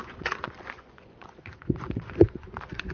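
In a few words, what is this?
footsteps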